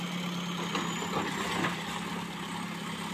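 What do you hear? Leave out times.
JCB backhoe loader's diesel engine running steadily while the machine works soil, with scattered short knocks and clanks.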